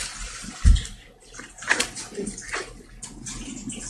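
Desk sounds from working a computer: a dull thump about a second in, then a couple of sharp key or mouse clicks around two seconds, over faint room noise.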